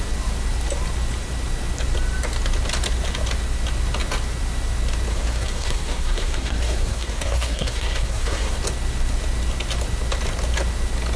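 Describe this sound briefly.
Typing on a computer keyboard: scattered, irregular key clicks, over a steady low electrical hum.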